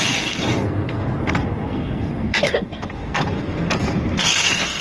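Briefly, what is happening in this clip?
Metal parts of a truck brake pedal valve being handled and taken apart on a metal work tray: scattered clinks and knocks of bolts and housing pieces.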